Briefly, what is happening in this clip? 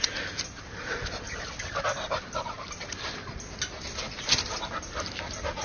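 Labrador puppy panting softly.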